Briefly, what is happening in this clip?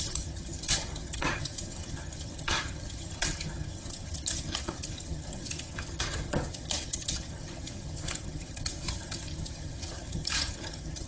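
Firewood burning in an open fireplace, crackling with irregular sharp pops and a few louder snaps, over a low steady rumble.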